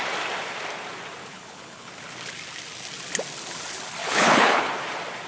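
Small waves lapping on a pebble beach: a soft wash over the shingle at the start, a short sharp splash about three seconds in, and a louder wave washing up near the end.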